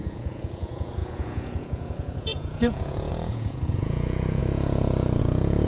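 Honda motorcycle engine running at low revs with a choppy pulse, then pulling harder from about three and a half seconds in and growing steadily louder as the bike accelerates.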